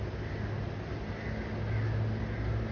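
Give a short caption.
Class M4 (ALCo MX620) diesel locomotive engine running with a steady low drone and a fainter high whine above it, growing a little louder as the locomotive slowly approaches.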